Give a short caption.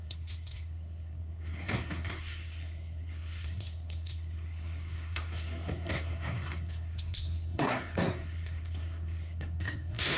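Cordless drill running in three bursts.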